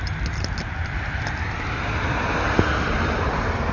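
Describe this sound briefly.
A car passing on the road.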